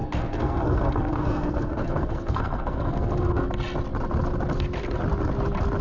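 A Dagger Katana kayak's bow breaking through and pushing aside thin ice: a continuous crackling and grinding, dense with sharp cracks.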